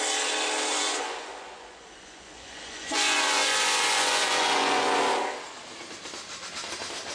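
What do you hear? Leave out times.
Diesel locomotive air horn sounding four blasts of a several-note chord, long, long, short, long, the pattern of a grade-crossing warning.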